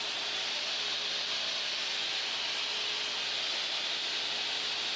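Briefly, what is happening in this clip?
Steady drone of a light aircraft's engine and propeller heard inside the cabin in flight: a strong even hiss with a few steady low engine tones beneath it.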